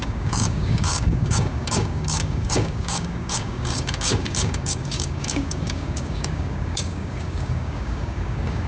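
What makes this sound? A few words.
ratchet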